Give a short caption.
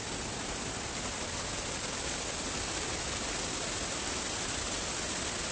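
A waterfall splashing onto rocks beside a river rushing through rapids: a loud, steady, unbroken wash of falling and churning water.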